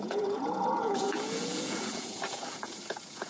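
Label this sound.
griddle sizzle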